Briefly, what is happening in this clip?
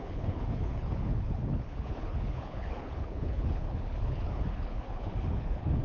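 Wind buffeting the microphone over the steady wash of waves.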